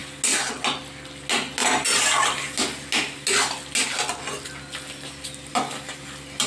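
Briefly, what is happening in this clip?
Flat metal spatula scraping and knocking against a metal kadai as it stirs a thick taro-leaf and coconut curry.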